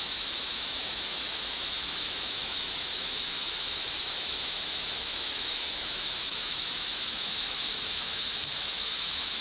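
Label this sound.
water slide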